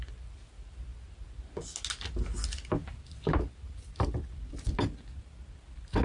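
Kitchen knife slicing a dense baked green tea terrine on parchment paper over a wooden board: a brief paper rustle, then a run of soft knocks as the blade presses through and meets the board.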